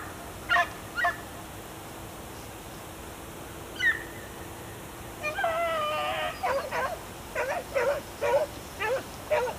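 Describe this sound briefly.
Rabbit-hunting dogs baying on a rabbit's trail.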